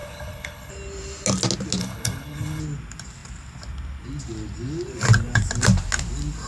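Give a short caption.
Handling noise from drawing on a spiral-bound sketchbook: irregular taps, clicks and paper rustling, with a few sharper knocks, the loudest late on.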